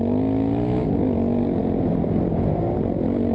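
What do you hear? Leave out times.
Dirt bike engine being ridden hard, revving up and down.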